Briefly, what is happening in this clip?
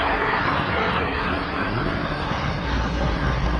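Steady road traffic noise.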